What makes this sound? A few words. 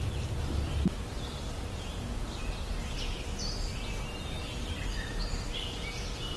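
knife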